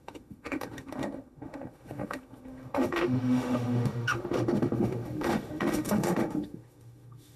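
Handling noise on a workbench: a run of irregular knocks, clicks and rattles as a plastic clock movement, a plastic clamp and wooden pieces are picked up and set down, busiest in the middle and dying away near the end.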